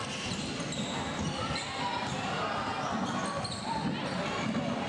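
Basketball bouncing on a wooden gym court during play, with players and spectators calling out, echoing in a large hall.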